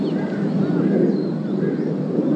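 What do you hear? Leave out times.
Birds chirping.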